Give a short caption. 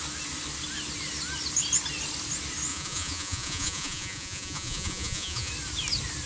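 Bushveld birdsong: many small birds chirping and calling over a steady outdoor background.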